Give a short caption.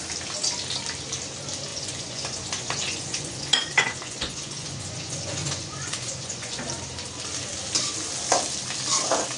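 Chopped onions sizzling gently in a little hot oil in a stainless steel kadhai, softening without browning.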